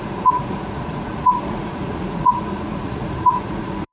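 Film-leader countdown beeps: four short, single-pitched beeps evenly spaced about one second apart, one for each number counting down, over a faint steady hiss.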